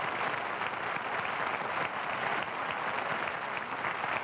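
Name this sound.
applause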